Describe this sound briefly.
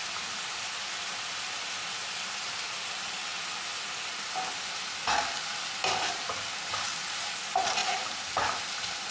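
Chopped onions with green chilli, ginger and garlic sizzling in coconut oil in a non-stick pan.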